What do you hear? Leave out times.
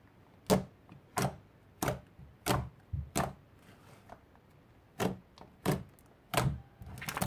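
Fluffy shaving-foam slime being squeezed, stretched and folded by hand, giving irregular sharp crackling pops and squelches.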